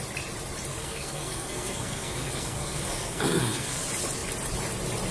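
Steady rushing background noise, with one short vocal sound from the man at the table about three and a half seconds in, a quick grunt or throat sound falling in pitch.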